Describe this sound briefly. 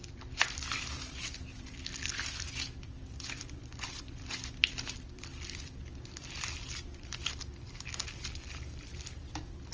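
Thick white slime being kneaded, pressed and pulled apart by hand: irregular sticky crackles, small pops and tearing sounds, with sharper snaps now and then.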